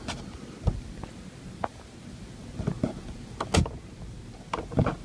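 Small plastic clicks and taps as fingers work the overhead console's map light lens, with one sharp snap about three and a half seconds in as the release tab lets go.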